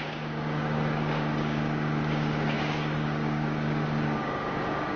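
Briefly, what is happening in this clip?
Detroit Diesel 6V71N two-stroke V6 diesel of a Flyer D901 transit bus running under way with its Allison V730D three-speed automatic, heard from inside the passenger cabin. The engine note holds steady.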